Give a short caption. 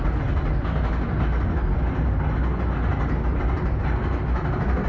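Zamperla Windstorm roller coaster train climbing its lift hill: a steady low rumble and rattle from the lift and the train's wheels running on the steel track.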